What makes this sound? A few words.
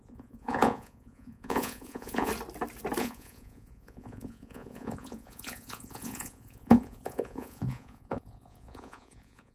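pouring water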